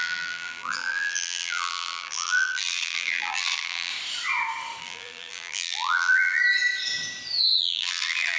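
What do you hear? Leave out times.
African grey parrot calling: a string of short whistled notes that slide up and down, mixed with harsh squawks.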